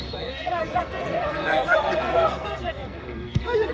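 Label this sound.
football match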